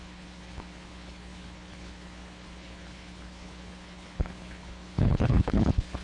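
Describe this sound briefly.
Steady electrical hum from an old 16mm film print's soundtrack playback.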